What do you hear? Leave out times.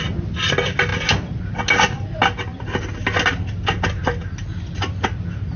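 Thin square steel tubes being handled and fitted together on a concrete floor: a dozen or so light, scattered clinks and knocks of metal.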